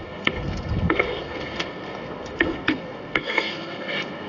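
Kitchen knife chopping tomatoes on a wooden cutting board: about nine sharp, irregularly spaced knocks of the blade striking the board.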